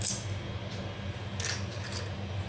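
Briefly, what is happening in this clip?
Crisp fried corn tortilla chips snapping as they are broken between the fingers.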